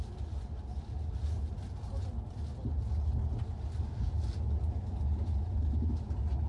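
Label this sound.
train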